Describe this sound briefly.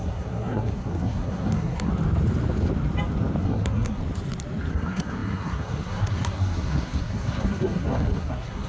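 A muscle car's V8 engine idling with a low rumble, with voices around it.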